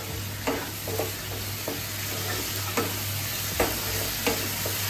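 A spatula stirring and scraping a spice paste frying in a nonstick kadai, with a scrape about once a second over a steady sizzle.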